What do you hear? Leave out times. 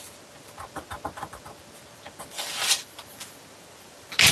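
Colored pencil scratching faintly on gouache-painted watercolor paper, drawn with light pressure, with scattered clicks and taps of pencils being handled and set down on the table.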